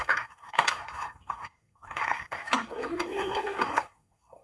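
Small hard plastic toy parts clicking and scraping against each other as a tiny guitar accessory is worked onto a vinyl figure seated in a toy buggy. Two bouts of quick clicks and rubbing, the second longer.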